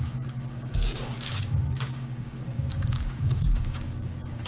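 Light clicks and taps with a brief rustle about a second in and one louder knock about three and a half seconds in, over a steady low hum.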